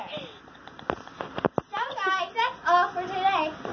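A child's voice, untranscribed speech or vocalising, from about halfway in, after a few light knocks.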